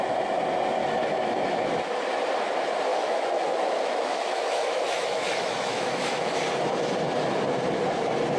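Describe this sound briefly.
Tokyo Metro 10000 series ten-car electric train passing through a station at speed without stopping.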